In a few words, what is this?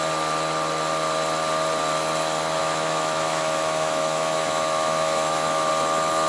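outboard motor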